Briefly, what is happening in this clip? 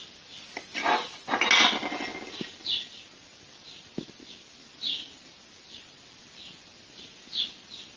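Steel parts of a homemade cutter grinder being handled and set down on a tile floor.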